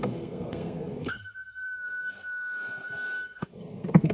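Handheld ultrasonic spot welding gun firing on a plastic part: a steady, high-pitched whine with many overtones. It starts abruptly about a second in and cuts off sharply a little over two seconds later.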